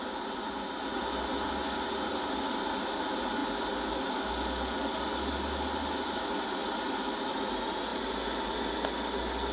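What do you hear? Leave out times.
TIG welding arc running a bead.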